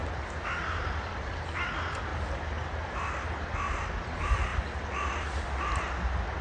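A bird giving a series of about seven harsh, cawing calls, the later ones coming roughly one every two-thirds of a second, over a low wind rumble on the microphone.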